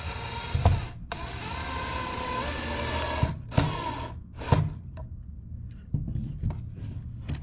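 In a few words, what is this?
cordless drill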